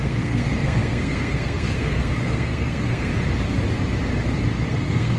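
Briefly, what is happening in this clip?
Steady low hum with an even hiss: the room tone of a large hall, with no distinct events.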